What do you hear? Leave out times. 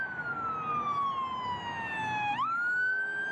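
Police car siren wailing loudly: a high held tone that slides slowly down in pitch.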